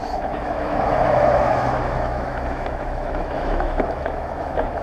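Steady riding noise of a touring bicycle rolling along a road, swelling about a second in, with a sharp knock just before the end.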